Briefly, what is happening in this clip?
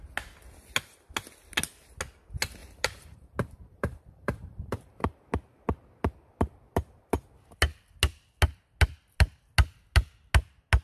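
Sharp wooden strikes repeated over and over as a stick is chopped or knocked in bushcraft work.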